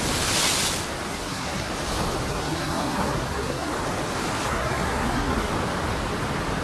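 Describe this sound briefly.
Heavy storm surf: waves breaking continuously with wind rumbling on the microphone.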